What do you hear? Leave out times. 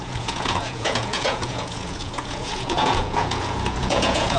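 Food-shop kitchen work: utensils, pans and trays clinking and knocking many times over a steady low hum of kitchen equipment, with a light sizzling hiss.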